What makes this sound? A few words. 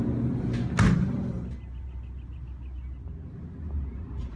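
cooler door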